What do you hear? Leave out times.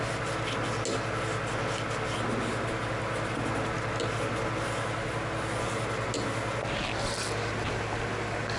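Paper towel damp with alcohol rubbing over the inside surface of a Technics 1200 turntable's chassis, with a few sharp clicks and knocks from handling. A steady low hum runs underneath.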